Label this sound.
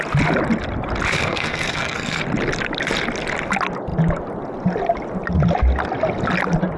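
ocean waves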